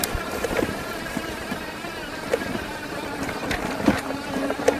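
A 1000 W fat-tire e-bike's electric hub motor whining under power while riding over rough grass, its pitch wavering slightly with speed. Sharp clicks and knocks from the frame and rack come through on the bumps.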